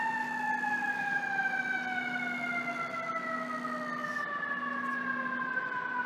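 Fire engine siren winding down, its pitch falling slowly and evenly as the pumper drives away, over a low steady hum.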